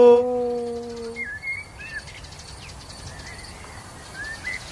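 A man imitating a wolf howl through cupped hands to call young wolves. It is one held, steady note that breaks off about a second in. Faint birds then chirp in the quiet that follows.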